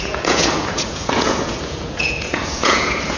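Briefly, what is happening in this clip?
Pickleball rally: paddles striking a plastic pickleball in quick succession, with the ball bouncing on the court.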